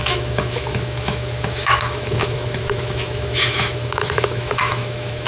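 Newborn baby hiccupping: a few short, sharp hiccups a second or so apart, with small clicks between them, over a faint steady hum.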